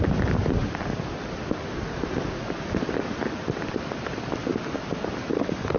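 Heavy hurricane rain spattering: a dense hiss of many sharp drop strikes.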